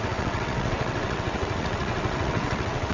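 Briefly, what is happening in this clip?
Road vehicles' engines at a closed level crossing.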